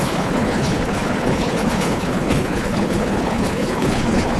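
Stylus writing on a tablet screen: faint, irregular scratches and taps of the pen tip as handwriting is written, over a steady low room hum.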